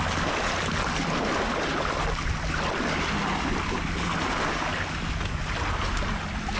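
Wind on the microphone and small waves washing on the beach, swelling and fading every second or two, over a low steady hum.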